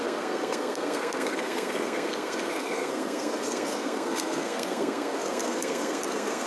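Steady lakeside ambience of wind and water lapping at the bank, with a few faint clicks and a brief bird chirp about two and a half seconds in.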